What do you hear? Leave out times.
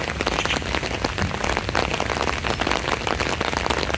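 Steady rain falling, a dense even spatter of individual drops hitting hard surfaces.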